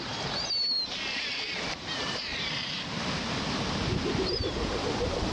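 Wind on the microphone over small sea waves, with gulls calling: a sharp high cry about half a second in, a run of wavering calls after it, and a short cry near the end.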